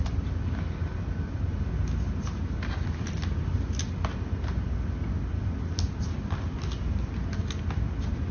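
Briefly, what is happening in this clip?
Light, crisp rustles and ticks of hands handling a die-cut paperboard box blank on a table, over a steady low hum.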